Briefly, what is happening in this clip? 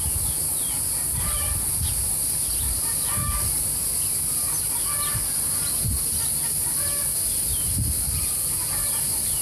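Rural outdoor ambience.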